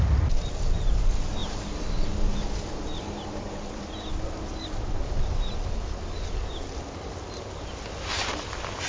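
Wind rumbling and buffeting on the microphone, with a small bird chirping over and over in short high notes. The wind drops away about six and a half seconds in, and there is a brief rustle near the end.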